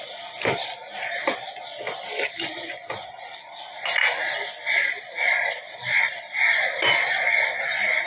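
A few sharp clinks and knocks of a glass oil bottle being handled and set against a glass bowl. From about halfway through, birds chirp repeatedly in the background, about twice a second.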